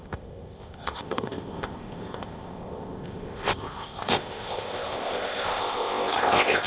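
Skateboard popping with a sharp crack about three and a half seconds in, then slapping down on landing half a second later, the loudest sound. Its wheels then roll down a concrete bank with a rushing noise that grows louder, broken by a few clacks.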